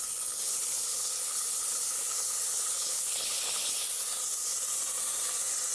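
Chopped onion dropped into hot oil and tempering spices in an Instant Pot's stainless steel inner pot on sauté mode. A steady frying sizzle starts suddenly as the onion lands.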